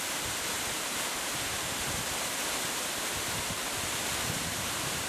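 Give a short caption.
A waterfall pouring down a rock face into a plunge pool: a steady, unbroken rush of falling water.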